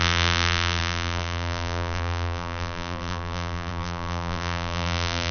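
Air hissing out of an inflatable camping mattress's valve as the mattress is rolled up and pressed flat under body weight. The rush of air is strongest at first, goes on steadily, and surges again at the end.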